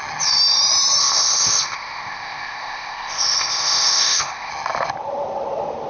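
Juvenile barred owls giving their odd, raspy call twice, each call over a second long, swelling in loudness and stopping abruptly. These are the young owls calling for their parents.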